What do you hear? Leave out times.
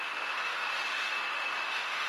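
Electric pusher motor and propeller of a Bixler 1.1 foam model plane, heard from its onboard camera in cruise: a steady high whine that wavers slightly in pitch as the throttle shifts, over a constant rush of wind.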